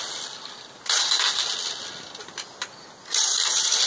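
A Nerf Brain Saw toy blaster being fired in short hissing bursts, the one about a second in opening with sharp clicks, and another burst near the end.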